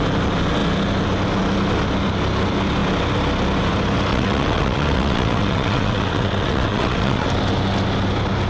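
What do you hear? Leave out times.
Engine and propeller of a small high-wing propeller plane running steadily through the takeoff and climb, heard from inside the cabin as a loud, unchanging drone with a deep hum.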